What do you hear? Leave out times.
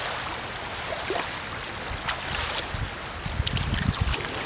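Shallow lake water lapping and rippling, with wind on the microphone, as a continuous noise.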